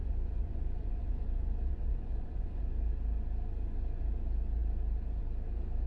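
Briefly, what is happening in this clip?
Steady low rumble of a car in stop-and-go traffic, heard from inside the cabin.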